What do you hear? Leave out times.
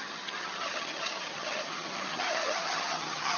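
Model railway train running on its track.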